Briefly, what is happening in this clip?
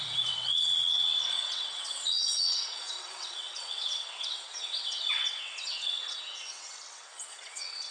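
Several small birds chirping and singing together, many overlapping high twittering calls.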